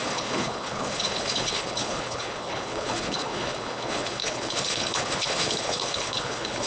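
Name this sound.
Christmas tree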